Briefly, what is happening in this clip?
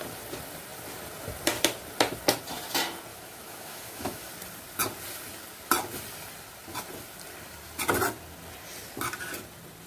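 Spatula stirring and scraping chopped fenugreek leaves and onion around a metal kadhai, irregular clicks and scrapes over a steady sizzle of frying.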